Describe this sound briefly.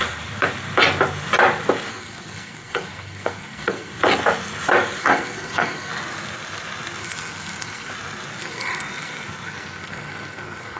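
A spoon stirring and scraping thick semolina halwa in a pan.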